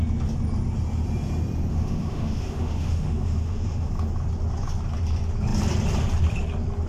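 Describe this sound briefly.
Interior noise of a single-deck bus on the move: a steady low engine and road drone, with scattered knocks and rattles from the body and fittings.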